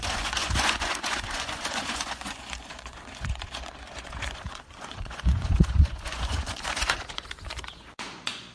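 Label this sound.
bag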